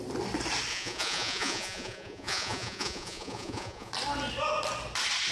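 Roller hockey play on a plastic-tile floor: sharp clacks of sticks on the puck and floor, several of them a second or so apart, each ringing on in the hall, with players' shouts among them.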